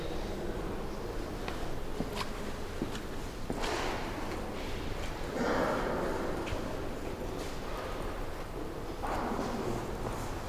Inside Sé de Évora (church), footsteps, people talking, resonant space, stereo, AKG MS setup. Canford preamp, microtrack 2496, June 2006